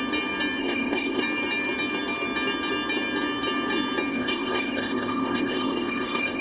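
Railroad grade-crossing warning bell ringing in rapid, even strokes with a steady ringing tone, over a steady low noise.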